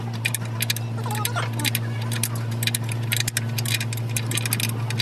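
A steady low hum under rapid, irregular light metallic clicks and taps, several a second.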